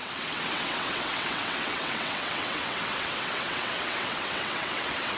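Water spilling over a low dam and crashing into churning whitewater below: a steady, loud, even rush.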